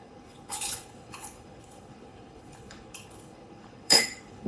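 Crunching bites on a crisp homemade potato chip, a few short crackly crunches, then a single sharp clink with a brief ring about four seconds in, the loudest sound.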